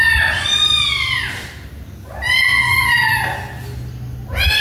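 Kitten meowing repeatedly: long, drawn-out meows that rise and fall in pitch, one about every two seconds.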